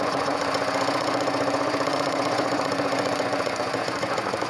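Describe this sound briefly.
Sewing machine running fast and steadily, its needle making rapid strokes in free-motion embroidery stitching.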